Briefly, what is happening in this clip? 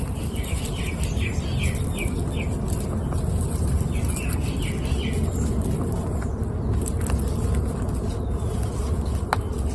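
Guinea pigs crunching hard pellets from steel bowls, a fast, irregular chewing that comes in bursts of rapid crunches.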